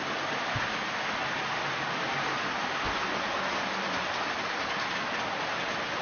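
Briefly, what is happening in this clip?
Model trains running on a layout: a steady rumble and whirr of small electric motors and wheels on the track.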